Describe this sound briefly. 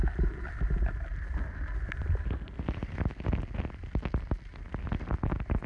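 Underwater sound picked up by a camera dipped into a weedy lake.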